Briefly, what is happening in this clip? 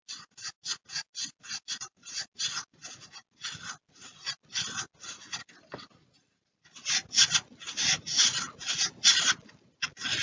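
Rolled sandpaper rubbed in short, quick strokes around the inside of a laminated balsa model tyre, shaping its inner profile.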